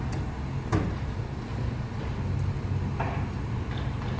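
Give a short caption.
A handful of scattered knocks and clunks as a large cardboard box on a hand truck is handled and pushed into the open back of a delivery van.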